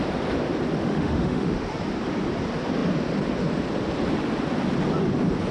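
Steady rushing of river whitewater rapids around an inflatable raft, with wind noise on the microphone.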